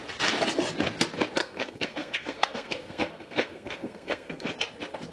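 Close-up eating sounds: a crunching bite into a raw red onion, then continuous crunchy, wet chewing with many sharp clicks and mouth smacks, several a second.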